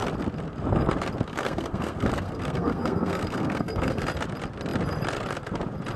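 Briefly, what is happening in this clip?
Ride noise on a Honda motor scooter: the engine running under wind noise, with irregular knocks and rattles as the bike goes over a rough village road.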